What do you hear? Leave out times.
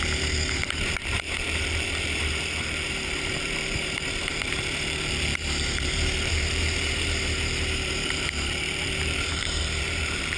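Ice go-kart engine running under the driver, its pitch rising and falling as the kart speeds up and slows through the corners.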